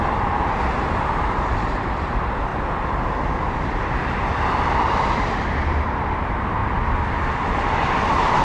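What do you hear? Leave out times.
Steady outdoor road traffic noise, an even continuous rumble and hiss with slow gentle swells.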